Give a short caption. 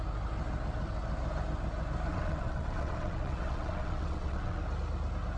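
Heavy diesel machinery, a crawler bulldozer and dump trucks, running and working steadily.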